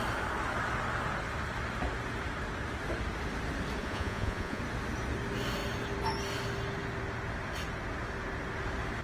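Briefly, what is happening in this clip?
Diesel railcar train moving slowly along a station platform, its engines giving a steady low rumble.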